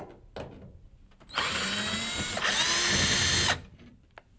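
Cordless drill-driver unscrewing the screws that hold a washing machine's top panel. Its motor whines for about two seconds, stops briefly midway, then spins back up to speed. A few light clicks come before it starts.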